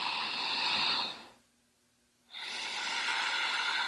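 A woman's strong breathing through the nose, in a paced breathwork exercise. A long inhale until about one and a half seconds in is followed by a pause of about a second, then a long exhale, each a steady rush of air.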